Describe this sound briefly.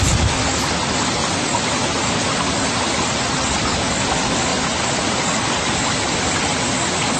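Steady rushing of running water.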